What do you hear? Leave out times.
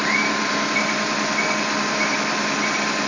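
Fire engine's engine running its pump with a steady drone, feeding water to the hose lines laid out from the truck.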